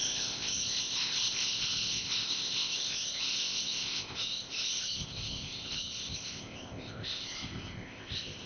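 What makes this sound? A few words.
bird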